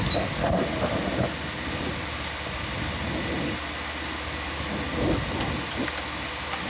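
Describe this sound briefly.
Steady hiss and low hum of the ROV control room's audio feed.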